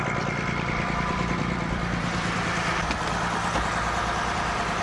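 Fishing boat's engine running steadily at an even pitch.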